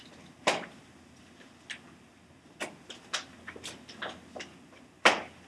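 Frame ribs of a collapsible patient isolation pod being joined end to end, with sharp clicks and knocks as the connectors are pushed together, over the rustle of the pod's fabric and plastic sheeting. The two loudest clicks come about half a second in and near the end.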